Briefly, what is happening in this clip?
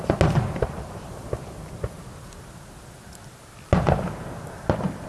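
Aerial firework shells bursting.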